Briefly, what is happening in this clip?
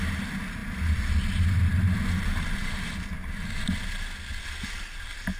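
Wind rushing over an action camera's microphone together with the hiss of skis sliding and carving on groomed snow during a downhill run, swelling and easing in waves.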